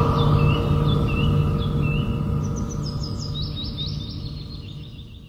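End-of-video soundtrack: a low pulsing hum under a series of short bird chirps, then a rapid trill, the whole fading out to silence.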